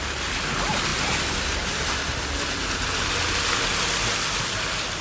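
Steady rushing hiss of water and spray from a car's tyres driving through a flooded, rain-wet street, over a low road rumble.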